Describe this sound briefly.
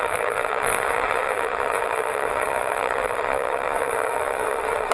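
Big-block Ford V8 in a dragster heard from on board.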